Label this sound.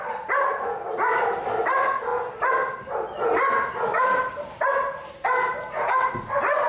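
dog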